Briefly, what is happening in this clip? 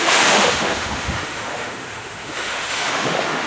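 Small waves lapping onto a sandy beach.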